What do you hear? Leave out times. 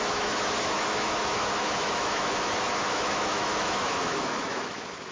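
Honda GCV160 single-cylinder lawn mower engine running steadily.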